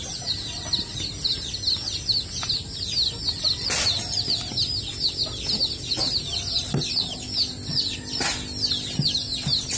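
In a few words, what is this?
chirping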